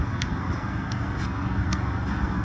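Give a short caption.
A football on a tether cord being struck by foot.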